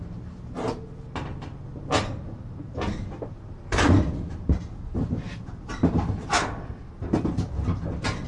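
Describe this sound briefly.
Irregular sharp knocks and clanks, several dozen, of a White Westinghouse clothes dryer's sheet-metal cabinet parts and drum being handled and fitted back together during reassembly, over a low steady hum.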